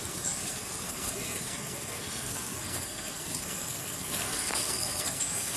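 Steady low rumble of an idling vehicle engine, with one sharp click about three-quarters of the way through.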